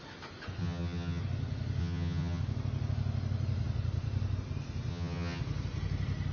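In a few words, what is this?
car engine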